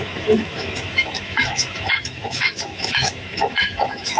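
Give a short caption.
Close-up chewing of raw cucumber.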